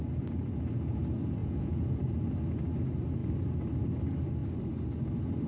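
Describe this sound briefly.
Loud, steady low drone of a Bombardier Dash 8 Q400's turboprop engines and propellers inside the passenger cabin during approach, with the landing gear down. A few faint steady tones sit above the drone, which holds level throughout.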